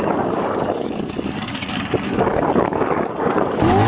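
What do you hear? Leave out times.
A burnout car's carburetted engine heard up close from on board.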